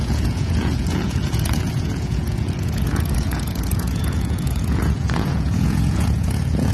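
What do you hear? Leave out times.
A procession of motorcycles, mostly big cruisers, rolling past at low speed, many engines running at once.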